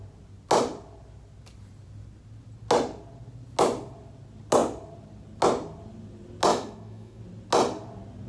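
A new leather cricket ball bounced repeatedly off the face of an SS Players English willow bat: eight sharp knocks with a short ring, roughly a second apart, with a longer gap after the first. The bat is being tested for how well it rebounds.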